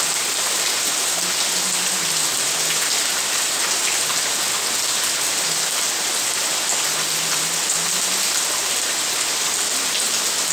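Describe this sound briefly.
Steady rain falling: a dense, even hiss with many small drop ticks.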